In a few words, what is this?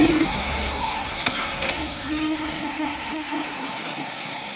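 power tool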